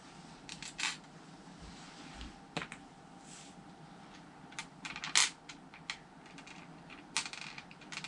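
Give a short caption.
Small plastic LEGO pieces being handled, giving scattered, irregular sharp clicks and taps as they knock together and are set down on the table over a quiet background.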